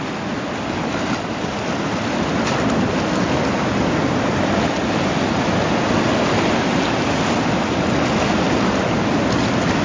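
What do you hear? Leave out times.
Sea waves washing over shore rocks.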